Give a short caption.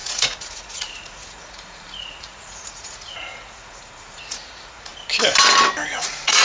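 Thin stainless steel sheet clattering and clinking as it is handled and set down on a wooden workbench. The clatters come in a few separate bouts with quiet stretches between.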